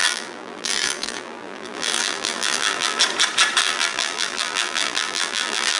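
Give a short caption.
Hand ratchet clicking as it runs exhaust manifold studs in on a Chevy 350 small block.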